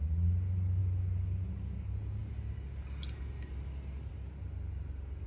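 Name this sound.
rumble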